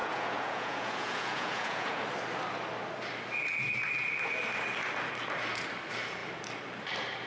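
Ice hockey game in an arena: a steady din of crowd voices and rink noise with scattered sharp knocks, and a referee's whistle blown once for about a second and a half about three seconds in, with a short second whistle near the end.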